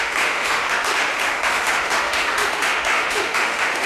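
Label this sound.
applause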